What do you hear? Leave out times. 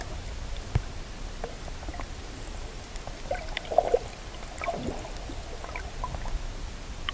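Underwater ambience heard through a submerged camera housing: a muffled low rumble of moving water with soft gurgles and scattered faint clicks.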